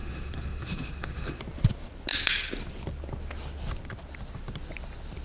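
Dog-training clicker clicking, two sharp clicks in quick succession about two and a half seconds in, marking the puppy's arrival in heel position. Faint taps of feet and paws on a concrete floor around it.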